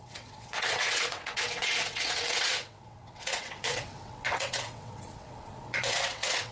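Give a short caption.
Bullets clinking against each other as they are dropped by the handful into a coating tub, in irregular runs of metallic jingling with short pauses. This is the loading of about a hundred clean, dry bullets into the tub for boron nitride coating.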